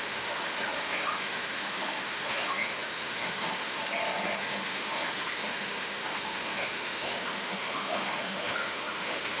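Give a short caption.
Running water in a saltwater reef aquarium: a steady splashing and trickling of circulating water, with a faint steady hum underneath.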